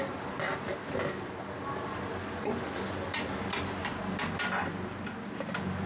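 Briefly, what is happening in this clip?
A slotted steel ladle clinks and scrapes irregularly against a steel kadhai and a steel plate as fried batata vadas are lifted out of the oil, over a low sizzle of the frying oil.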